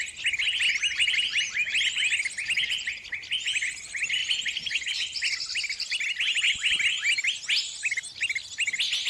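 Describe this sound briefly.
Bird-lure recording of small songbirds: a loud, dense, nearly continuous stream of rapid high-pitched chirps and trills, with a few short breaks.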